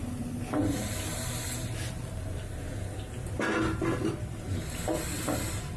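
Papdi deep-frying in hot oil in a kadhai with a faint sizzle, while a perforated steel skimmer clinks and scrapes against the pan and a steel plate as fried pieces are lifted out. Several sharp clinks, the loudest a little under three and a half seconds in.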